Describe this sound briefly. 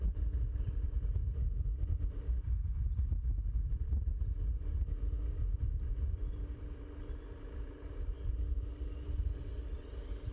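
Radio-controlled Liebherr 970 SME model excavator's hydraulic drive running with a steady whine as it digs and loads.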